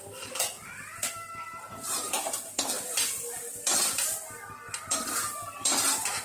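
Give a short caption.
Metal ladle clinking and scraping against an iron kadhai while stirring boiling sugar syrup.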